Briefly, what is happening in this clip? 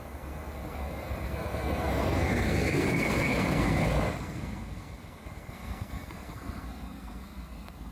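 A vehicle passing close by.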